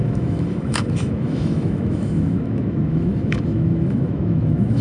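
Low steady rumble of motorboat and jet-ski engines running out on the lake, their pitch shifting now and then, with a couple of faint clicks.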